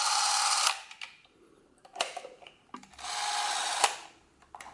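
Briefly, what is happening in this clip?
Canon 518 SV Super 8 camera's electric motor and film-drive mechanism whirring.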